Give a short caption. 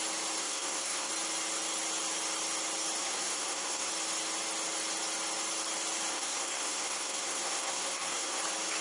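38 m truck-mounted ladder lift running its lift machinery: a steady mechanical whir with a low hum.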